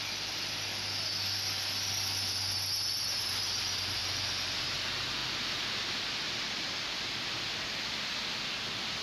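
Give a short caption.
Steady hiss of rain falling on a wet street.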